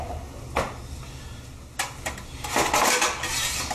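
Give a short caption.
Metal tools or knives being handled and set down: a few sharp clinks and knocks.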